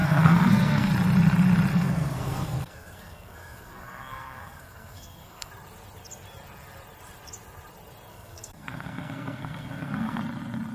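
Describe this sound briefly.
Bison bellowing.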